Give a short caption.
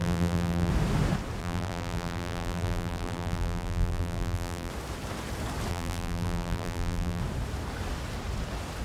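Steady low engine drone under wind buffeting the microphone and the rush of waves.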